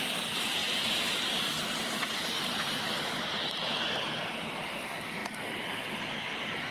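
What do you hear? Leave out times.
Jet engines of an Air India Express Boeing 737 moving along the runway: a steady engine noise with a high whine.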